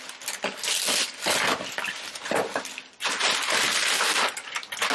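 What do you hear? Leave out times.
White plastic mailer bag rustling and crinkling as it is pulled open and a cardboard shoebox is drawn out of it, in several irregular loud bursts.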